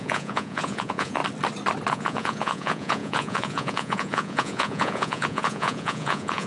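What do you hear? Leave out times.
Hooves of three Shetland ponies trotting together on a tarmac road: a rapid, steady run of overlapping clip-clop hoofbeats.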